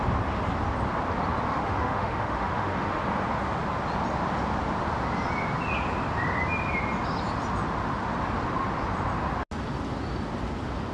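Steady outdoor background of distant traffic, with a few short bird chirps near the start and again around five and a half to six and a half seconds in. The sound cuts out for an instant about nine and a half seconds in.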